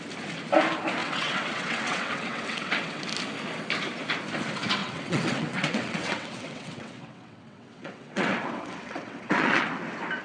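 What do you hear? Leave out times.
Demolition-site noise from a brick wall being torn down: irregular knocks and clatter over a steady rushing background.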